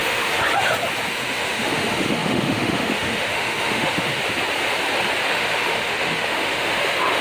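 Steady outdoor background hiss, like wind, with no distinct events.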